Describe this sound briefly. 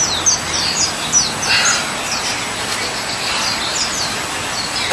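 Small birds chirping over and over in short high notes.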